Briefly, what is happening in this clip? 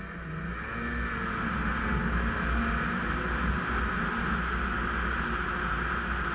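Snowmobile engine running under way.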